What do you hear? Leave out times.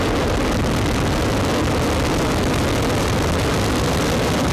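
Long March 2D rocket's first-stage engines at liftoff.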